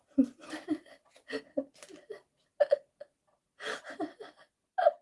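A person's voice in short, broken sounds with no clear words, such as murmurs, small laughs and breaths.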